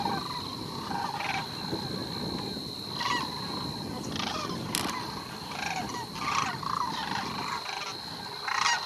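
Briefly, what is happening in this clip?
Sandhill cranes calling, their bugling calls repeated and overlapping all through.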